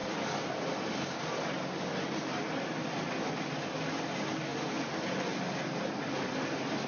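Construction hoist cage climbing, its drive and steel-mesh car giving a steady, loud mechanical running noise.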